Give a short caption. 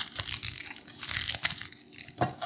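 A kitchen knife cutting through a raw onion on a cutting board: crisp crunching and crackling of the onion's layers and papery skin.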